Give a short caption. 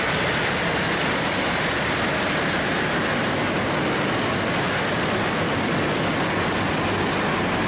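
Bautz T600 combine harvester running steadily, its engine and belt-driven machinery making a dense, even mechanical noise.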